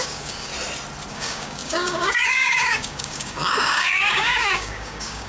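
Domestic cat yowling as a rabbit mounts it: two long, wavering caterwauls of about a second each, the second starting a moment after the first.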